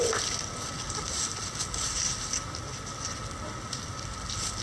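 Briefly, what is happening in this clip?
Bantam chickens clucking softly.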